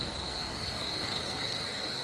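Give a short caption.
Night ambience of crickets trilling steadily in a fast, high-pitched pulse.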